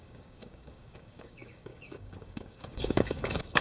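Footsteps in sneakers on tiled outdoor stairs: light, scattered steps that turn into a louder, quicker run of steps with dull thuds in the last second.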